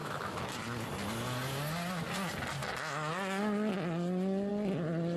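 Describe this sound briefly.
Race car engine at full throttle.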